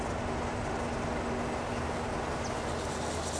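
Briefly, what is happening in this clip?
Steady outdoor ambience with a faint low hum.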